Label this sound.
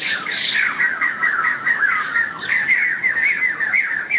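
laughingthrush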